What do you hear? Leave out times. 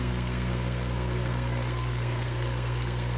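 Boat engine running steadily under way.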